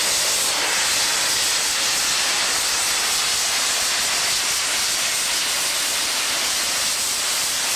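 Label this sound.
steam locomotive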